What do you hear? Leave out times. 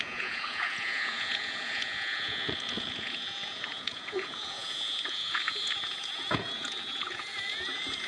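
Bottlenose dolphins heard underwater: rapid clicking with whistles over a steady underwater hiss.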